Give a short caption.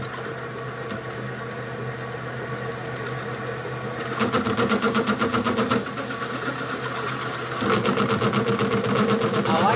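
Wood lathe running steadily with a cherry platter spinning on it, a cloth held against the turning wood while the bottom is buffed; the sound swells and falls back several times.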